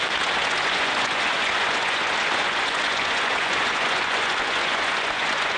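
Audience applauding: a dense, steady clatter of many hands clapping.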